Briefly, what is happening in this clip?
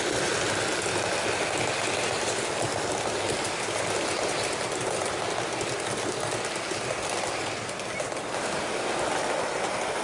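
HO scale model train running along the track, its wheels clicking over the rail joints.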